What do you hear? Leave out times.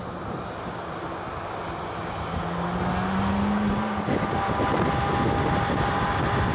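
2023 Chevrolet Corvette Z06's 5.5-litre flat-plane-crank LT6 V8 running on track, its note rising slowly and growing louder.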